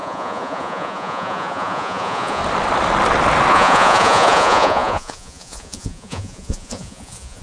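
A car driving up a gravel road, its tyre noise and engine growing louder for a few seconds, then cutting off suddenly. After that come a few light knocks and crunches.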